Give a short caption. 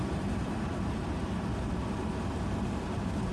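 Steady road and engine noise inside a moving car's cabin.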